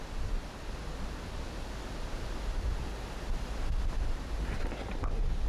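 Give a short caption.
Wind buffeting the microphone outdoors: a steady rushing noise with a heavy low rumble that swells and drops in gusts.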